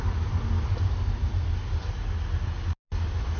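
Low, steady rumble of a car heard from inside the cabin. The sound cuts out completely for a split second about two and a half seconds in.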